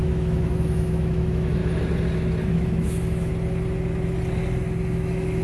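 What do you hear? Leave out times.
Large engine running steadily with a whine.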